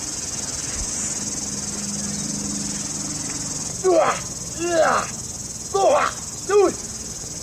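Steady, high insect chirring. About halfway in, a run of short pitched calls begins, each rising then falling, repeating roughly once a second.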